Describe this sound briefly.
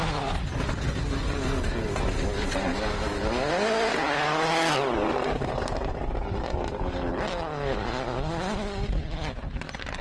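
Rally cars at full throttle on a gravel stage, several in turn: engines revving hard and dropping back through gear changes over the rush of tyres on loose gravel.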